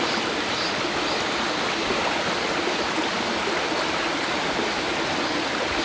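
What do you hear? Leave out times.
Small forest stream babbling over rocks: a steady, even rush of trickling water.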